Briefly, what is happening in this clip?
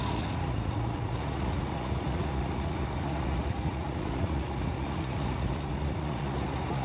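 Motorcycle engine running steadily while riding along a dirt track, its note swelling and easing a little with the throttle, over constant wind and road noise.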